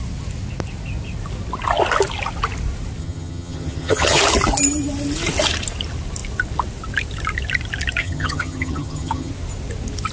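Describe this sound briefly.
Shallow rice-field water splashing, sloshing and trickling in short scattered bursts as a small hand fishing net is dipped and lifted.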